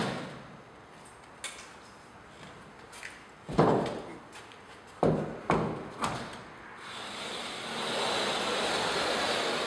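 Drywall flat box on an extension handle running along a ceiling joint: a steady scraping hiss that stops right at the start, then several sharp knocks in the middle as the box is set back on the joint, and the steady scraping hiss again from about seven seconds in.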